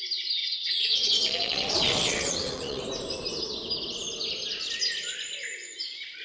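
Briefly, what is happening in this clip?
Many small birds chirping and twittering together in a dense chorus.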